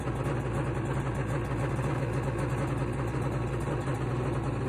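Yamaha XL1200 jet ski's three-cylinder two-stroke engine idling steadily, run out of the water for a test start.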